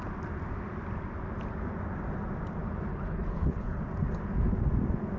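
Wind buffeting the microphone, a steady low rumble, with a few light knocks in the second half.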